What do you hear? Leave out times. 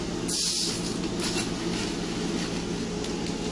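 Flax seed poured from a half-cup measuring cup into a metal bucket of feed, two short hissing pours.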